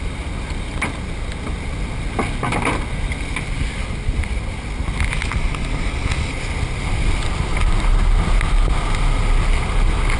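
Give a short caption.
On board a small motor fishing boat under way: a steady low engine rumble with water and wind on the microphone, broken by scattered knocks and thumps on the deck.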